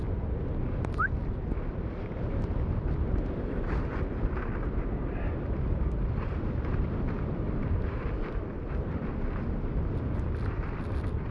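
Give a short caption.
Wind rushing over the microphone of a camera carried down a ski slope, with occasional swishes of skis sliding on the snow.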